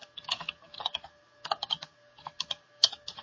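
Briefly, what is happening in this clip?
Typing on a computer keyboard: bursts of quick keystrokes separated by short pauses.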